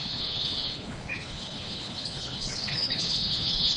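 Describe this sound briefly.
Small wild birds chirping and calling throughout, with many short calls and quick trills overlapping, and a few high whistled notes sliding down in pitch. A steady faint background noise runs beneath them.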